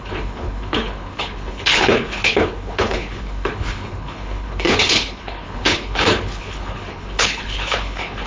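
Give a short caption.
Mop being worked over wooden floorboards.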